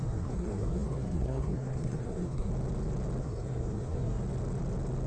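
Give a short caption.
Yak-52's nine-cylinder Vedeneyev M-14P radial engine and propeller running steadily in flight, heard loud from inside the cockpit, with an even low hum that does not change in pitch or level.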